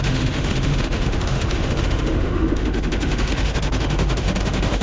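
Car wash spray and brushes beating on a car's body, a loud, fast, unbroken rattle over a low hum, heard from inside the closed cabin.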